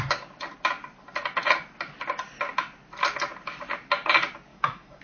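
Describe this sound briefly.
Parts and hardware of a quilting machine being handled during assembly: a quick, irregular run of light clinks and knocks.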